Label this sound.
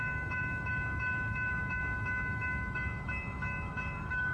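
crossing bell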